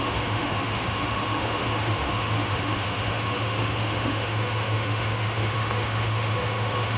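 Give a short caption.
Coasterdynamix plastic model roller coaster running: a steady electric motor hum from the lift drive, with light clicks and rattles from the train on the plastic track.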